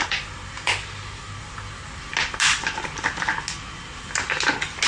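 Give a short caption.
Wooden chopsticks knocking and scraping against a stainless steel bowl while stirring minced pork filling, in irregular runs of sharp clicks.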